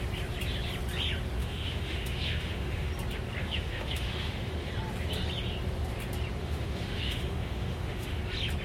Birds singing, Traffic Sound, In the Bus station, Dogs barking
Zoom H2n MS+XY
4 November 2014, 08:16